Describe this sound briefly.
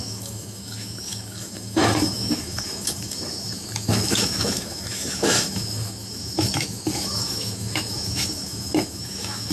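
Close-miked eating by hand: chewing and mouth sounds, with fingers mixing rice and fish curry on a plate, in scattered short clicks and squelches. Crickets chirp steadily in the background.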